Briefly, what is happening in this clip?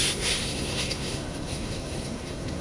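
Dry forest moss being rubbed and crumbled between the hands, a faint crackling rustle that comes in several spells.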